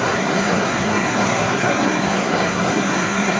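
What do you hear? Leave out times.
Steady whirring drone of kitchen machinery, with a low hum and a few faint steady whining tones over it.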